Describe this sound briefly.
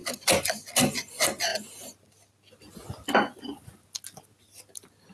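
Bench chisel pared by hand through pine in the waste of a halving joint.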